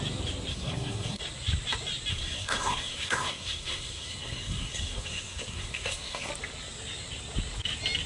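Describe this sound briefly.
Steady, rapidly pulsing high chirping of insects and birds.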